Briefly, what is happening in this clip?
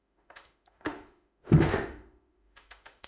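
Vintage Husqvarna 500 single being kicked over slowly.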